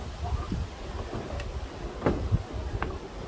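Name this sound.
footsteps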